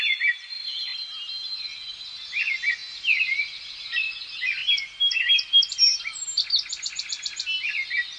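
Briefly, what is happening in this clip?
Birds chirping and calling in a busy chorus.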